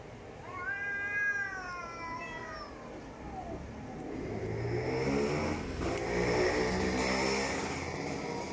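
A cat's drawn-out threat yowl, wavering and then falling away, about half a second in, from one of two cats squaring off. In the second half a vehicle engine swells and fades as it passes.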